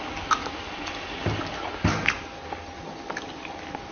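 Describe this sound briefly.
Colored pencil scratching softly on paper while a drawing is shaded, with scattered light taps and clicks.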